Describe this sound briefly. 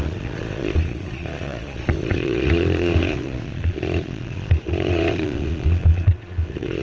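Youth racing quad's (ATV) engine heard from onboard, its pitch rising and falling as the rider works the throttle, with clattering knocks as the machine bounces over the rough dirt trail.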